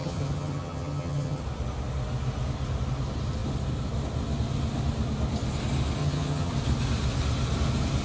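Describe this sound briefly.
Open-top freight cars of a New York & Atlantic Railway freight train rolling slowly past close by: a steady low rumble of wheels on rail that grows slowly louder.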